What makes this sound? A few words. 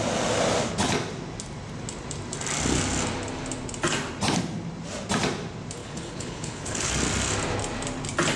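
sewing machine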